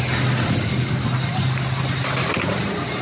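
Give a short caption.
A vehicle engine running steadily.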